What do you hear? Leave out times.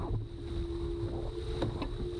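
Wind buffeting the microphone and water rushing and spraying along the hull of a foiling sailing dinghy as it accelerates from a standstill.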